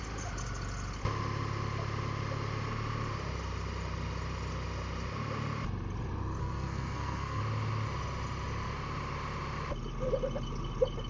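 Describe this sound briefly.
Telehandler engine running steadily under load as its boom raises a large steel-framed wall form.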